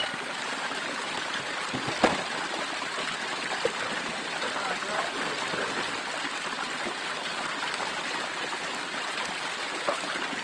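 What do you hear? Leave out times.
Steady rush of a shallow river running over rocks, with a few sharp knocks.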